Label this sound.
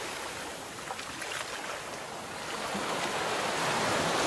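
ocean waves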